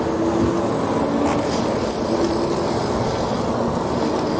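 Riding noise from an electric bicycle underway: a steady rushing noise with a faint motor hum that comes and goes.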